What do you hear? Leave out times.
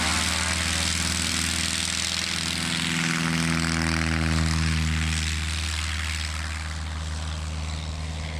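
Piper Super Cub light aircraft's piston engine and propeller running loudly, its pitch rising and falling several times.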